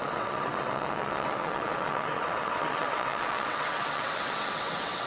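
Model train running on an exhibition layout: a steady rolling rumble over the general noise of a busy hall.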